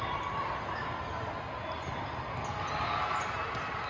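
Steady din of a large hall full of volleyball courts in play: a murmur of many voices with volleyballs bouncing and being hit.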